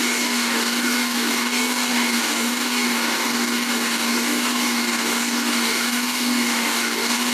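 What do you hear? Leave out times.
Electric countertop blender running steadily, blending a thick corn fishing-bait mixture, with a constant motor hum and whine.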